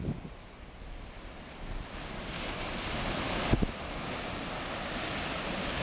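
Surf breaking and washing up a sandy beach, the rush of water building about two seconds in and then holding steady, with wind buffeting the microphone.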